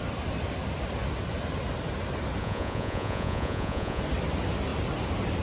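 Fast floodwater rushing through rocky rapids below a dam's open spillway gates: a steady, even rush with a heavy low rumble.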